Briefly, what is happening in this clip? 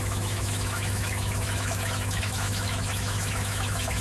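Water trickling and splashing in a fry tub over the steady low hum of a small submerged aquarium filter pump, with an occasional small click.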